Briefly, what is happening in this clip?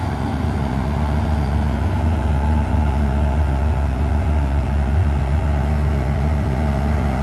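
Komatsu D58E crawler bulldozer's diesel engine running steadily under load as the blade pushes a pile of topsoil: a loud, even, low drone.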